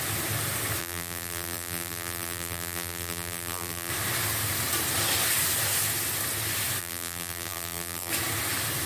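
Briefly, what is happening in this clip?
Goat-meat curry frying in an iron karahi, a steady sizzle as it is stirred and turned with a metal spatula. The spatula clicks against the pan now and then.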